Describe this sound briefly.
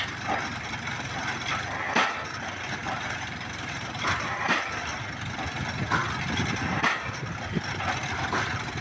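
Small drop-hammer pile-driving rig.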